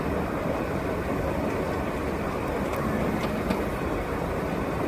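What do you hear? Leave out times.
Steady engine and tyre noise heard from inside the cabin of a moving car.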